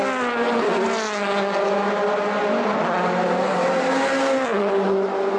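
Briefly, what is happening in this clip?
Racing engines of WTCC touring cars, turbocharged 1.6-litre four-cylinders, running hard as cars come on one after another.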